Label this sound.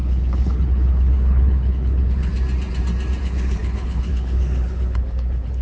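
car interior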